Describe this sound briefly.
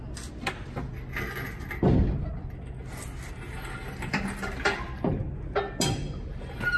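Scattered metal clinks and knocks from a bus's manual transmission hanging in a chain sling as it is swung toward the bell housing.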